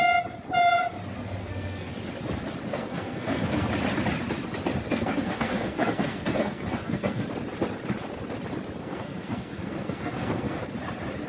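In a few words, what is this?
freight train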